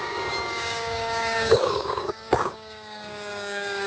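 Scratch-built radio-controlled model airplane's motor and propeller droning in flight overhead, the pitch sliding slowly down as it passes. A brief break about halfway through, after which the drone picks up at a slightly higher pitch and falls again.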